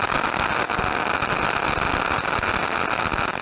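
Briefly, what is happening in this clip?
Fireworks going off close by: a dense run of rapid crackling pops.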